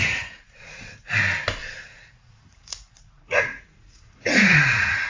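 A man breathing hard with effort during ab roller reps near the end of an exhausting set: heavy exhales every second or two, some sliding down in pitch, with a longer hard exhale near the end.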